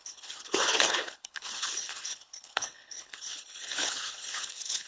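Irregular rustling and crackling of dry grass and leaves as a freshly caught traíra (wolf fish) thrashes against them and is handled, with a sharp click about two and a half seconds in.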